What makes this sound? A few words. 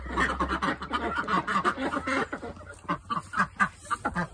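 duck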